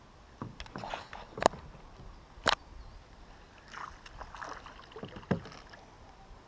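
Sharp knocks on a plastic kayak hull, twice in quick succession, then a hooked smallmouth bass splashing at the surface about three and a half seconds in as it is reeled toward the kayak, with another knock shortly after.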